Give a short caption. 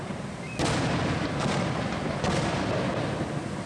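Aerial firework shells bursting in steady succession.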